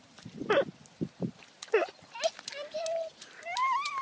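Toddler giggling and vocalizing in short high-pitched rising and falling bursts, with a longer held high call near the end.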